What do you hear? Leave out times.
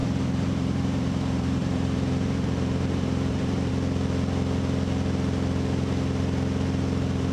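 Continental O-470 flat-six engine and propeller of a Beechcraft Bonanza H35 droning steadily, heard from inside the cabin in flight.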